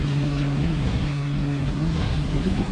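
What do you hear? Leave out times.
A fishing boat's engine running at a steady drone.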